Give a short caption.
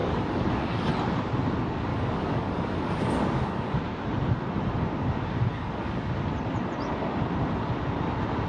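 Steady wind rush on a GoPro's microphone during a bicycle ride, mixed with a continuous rolling road noise.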